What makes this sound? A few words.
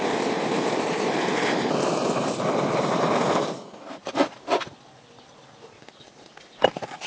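gas torch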